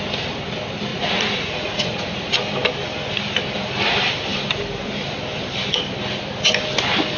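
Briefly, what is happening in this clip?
Metal clinks and knocks of a wrench against the alternator, its bracket and bolts on an engine block, as the alternator is being unbolted.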